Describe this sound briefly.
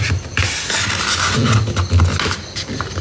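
A sheet of green coloured paper being folded and creased by hand on a tabletop: irregular rustling, sliding and scraping of the paper as fingers run along and press the folds flat.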